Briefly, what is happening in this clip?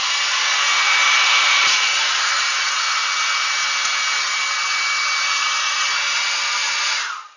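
Handheld hair dryer blowing steadily, a rush of air with a thin high whine from its motor.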